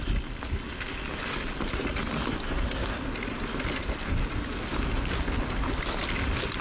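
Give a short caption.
Mountain bike riding a dirt trail: tyres on dirt and gravel, with the chain and frame rattling over bumps and wind rumbling on the microphone.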